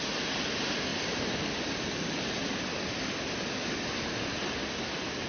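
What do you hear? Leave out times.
Rough sea surf breaking over rocks and against a seawall: a steady rushing wash that swells now and then as bigger waves break.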